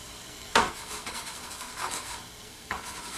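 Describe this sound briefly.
Chalk writing on a chalkboard: stretches of scratchy strokes broken by three sharp taps as the chalk strikes the board.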